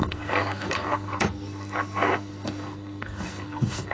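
Braided USB Type-C cable being handled and uncoiled by hand: the nylon braid rustles and scrapes, with a few sharp clicks as the coil and its tie are worked loose.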